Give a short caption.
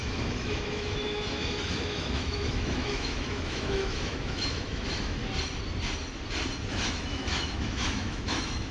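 Freight train rolling past at close range with a steady heavy rumble.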